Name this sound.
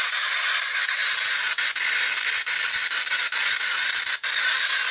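Tesla coil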